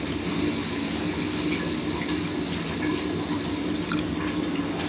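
Water poured steadily from a metal pan into a stainless steel pot of washed basmati rice, filling it.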